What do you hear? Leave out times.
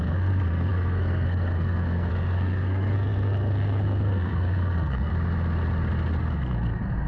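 Quarter midget race cars with Briggs & Stratton Animal single-cylinder engines running laps in a race, a loud, steady drone whose pitch shifts as the cars go around.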